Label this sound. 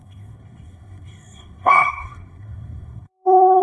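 dog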